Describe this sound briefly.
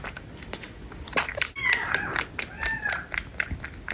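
Newborn kitten suckling from a milk bottle: soft wet clicks and smacks at the nipple.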